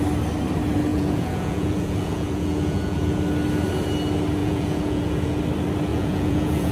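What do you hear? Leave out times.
CNC router at work carving letters into a board: spindle cutting with dust extraction running, a steady machine noise with a hum that, later on, comes and goes in short stretches.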